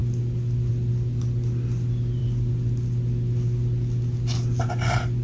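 Serrated knife cutting a slice off a soft cake of brown rice bound with oyster mushroom mycelium on a wooden cutting board, with a short cluster of scraping sounds about four and a half seconds in as the blade comes through. A steady low hum runs underneath.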